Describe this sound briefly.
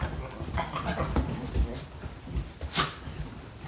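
Small white terrier making short dog noises.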